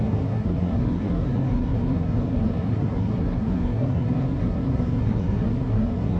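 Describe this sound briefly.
Engine and spinning propeller of a single-engine light airplane in flight, a steady, unchanging drone heard inside the cockpit.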